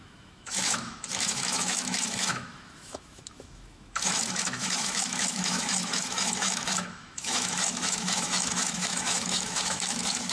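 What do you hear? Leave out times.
Shoe sole stitching machine stitching through a rubber cupsole: a rapid, even clatter of needle strokes over a steady motor hum. It stops and restarts several times.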